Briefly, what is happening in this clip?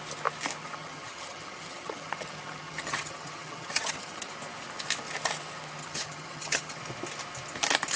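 Marble subway tiles being set by hand into thinset, giving scattered clicks and taps of stone against stone.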